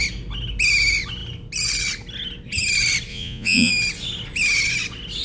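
Budgerigar chick calling over and over, a wavering high chirp about once a second, typical of a hand-fed nestling's begging call.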